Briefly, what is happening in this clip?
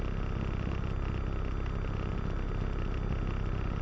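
Diamond DA20-C1's four-cylinder Continental IO-240 engine and propeller running steadily in flight, heard from inside the cockpit as an even drone.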